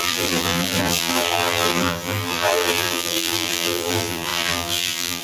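Soapy water sloshing and splashing in a tub as wet clothes are lifted, squeezed and worked by hand, in irregular surges.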